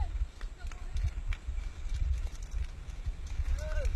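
Mountain bike rattling and clattering down a rough dirt trail, with heavy wind buffeting the handlebar-mounted camera's microphone. A brief shout is heard just after the start and again near the end.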